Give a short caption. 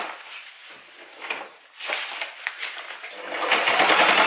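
Household electric sewing machine stitching a double seam through heavy canvas: rapid, even needle chatter over a steady motor whine.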